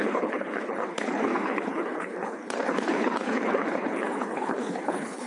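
Many fireworks and firecrackers going off at once in a dense, continuous crackle, with a few sharper bangs standing out from it.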